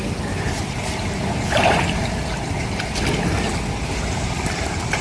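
Pool water splashing and lapping as a child kicks and sculls, swimming on her back, with one brief louder moment about two seconds in.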